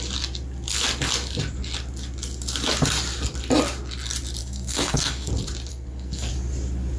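Chef's knife slicing through scallions on a wooden cutting board: crisp crunching cuts, each ending in a light tap on the board, about one a second.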